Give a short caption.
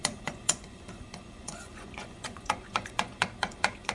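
A stirring utensil clicking lightly against a nonstick frying pan as powdered mushroom cream soup is stirred into water.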